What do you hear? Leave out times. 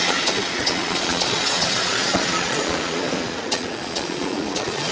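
GWR Manor class 4-6-0 steam locomotive No. 7838 Odney Manor and its coaches running past at close range as the train comes into the station. The rumble rises as the engine approaches.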